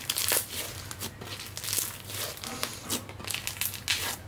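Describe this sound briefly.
Slushy slime layered over basic slime, kneaded and pressed by hand, giving very crunchy, dense crackles and pops in quick, irregular runs.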